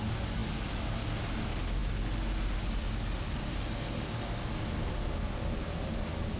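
Steady rushing noise of a bicycle ride in the rain: wind buffeting the camera microphone, mixed with wet-road and traffic noise, with a heavy low rumble.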